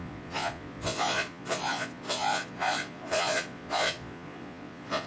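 Steel spoon scraping and clinking against a ceramic plate as chopped vegetables are pushed off it into a bowl: a run of short scrapes, with one last scrape about a second after the rest.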